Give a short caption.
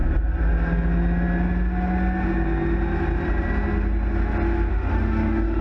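A Sprite/Midget race car's four-cylinder engine running hard on track. The revs climb steadily and drop back in steps.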